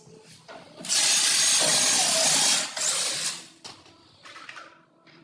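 Cordless drill running at full speed into the edge of an MDF wardrobe panel for about two seconds, then a shorter, weaker burst, followed by light knocks from handling the panel.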